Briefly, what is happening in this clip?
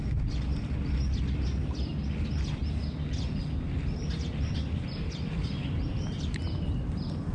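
Small birds chirping over and over, short high calls that slide downward, over a steady low rumble.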